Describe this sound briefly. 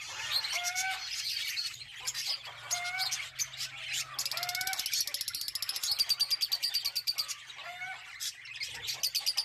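A flock of caged lovebirds chattering: dense, rapid high chirps and squeaks.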